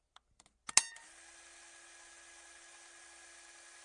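A few faint clicks, then one sharp click about a second in, followed by a steady hiss with a faint low hum, like the noise floor of a recording being switched on at the start of a track.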